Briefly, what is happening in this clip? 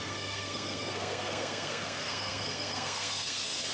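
A steady machine drone with a low hum and a thin high whine underneath.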